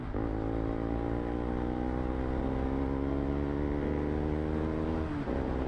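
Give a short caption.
Sport motorcycle engine running at low speed.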